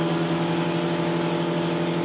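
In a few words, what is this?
pickup truck engine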